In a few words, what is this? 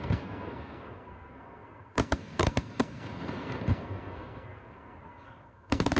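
firework cake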